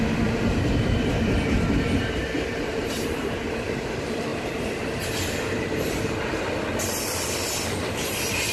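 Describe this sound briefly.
Norfolk Southern intermodal freight train's cars rolling past, steel wheels on the rails with a steady heavy rumble.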